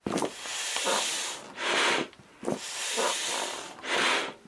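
Air hissing in repeated strokes from a foot pump through a hose: each cycle a longer hiss followed by a shorter, louder one, about three cycles in all.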